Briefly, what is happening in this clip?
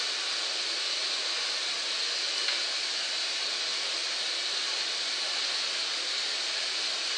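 Steady rushing noise of an electric blower motor running without a break, with a couple of small knocks.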